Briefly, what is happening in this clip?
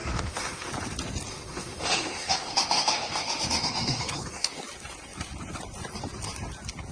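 Hooves of a herd of Brahman-type cattle shuffling and knocking on dry dirt and grass as they walk past, in many uneven steps.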